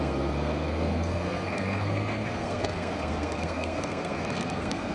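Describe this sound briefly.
Class 60 diesel locomotives running in a rail yard: a steady mechanical drone.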